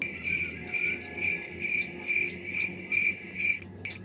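Cricket chirping: a high, steady trill pulsing about four times a second, starting just after the beginning and cutting off shortly before the end.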